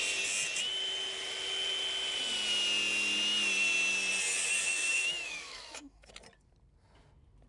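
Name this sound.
power tool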